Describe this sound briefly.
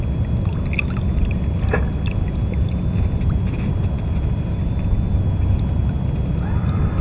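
Steady low rumble of wind on the microphone over water lapping and gurgling against the hull of a small boat.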